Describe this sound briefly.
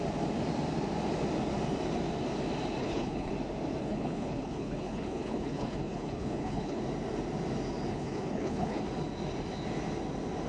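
Stockholm Metro C14 train running, heard from inside the carriage: a steady rumble of wheels on rail.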